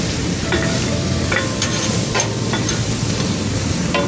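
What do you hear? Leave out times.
Diced meat sizzling on a flat-top griddle while metal griddle spatulas scrape and clack against the steel surface. Sharp metal clicks come through the steady sizzle.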